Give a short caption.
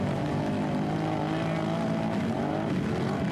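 Several ATV engines running and revving as they drive through deep mud, their pitch rising and falling and overlapping.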